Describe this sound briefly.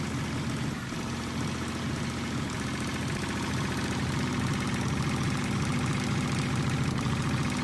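ANZE CNC leather punching machine running, its punch head perforating leather in a fast, even stream of strokes too quick to count, over a steady low hum.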